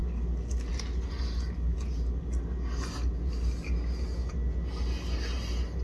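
Close-up chewing of a mouthful of fish taco with shredded napa cabbage: faint, irregular crunching, over a low steady hum.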